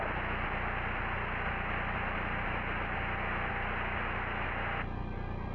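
Hiss of an open radio communication loop over a steady electrical hum; the hiss cuts off about five seconds in, leaving the hum.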